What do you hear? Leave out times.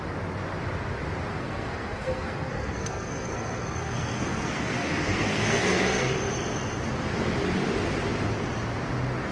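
City traffic noise.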